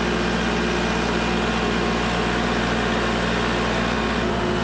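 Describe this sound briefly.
Kubota L4701 tractor's four-cylinder diesel engine running steadily as the tractor drives and back-drags loose soil with its grapple. The engine note holds almost constant, with only slight changes in pitch.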